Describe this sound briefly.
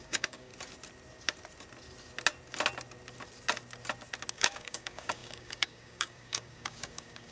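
Irregular small clicks, taps and rattles of hard plastic and metal parts handled by hand: the climate control panel of a 2001 Honda Civic being worked on.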